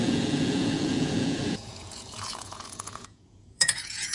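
Loud handling noise for nearly two seconds, then fainter rustling, then a sharp clink of glass near the end.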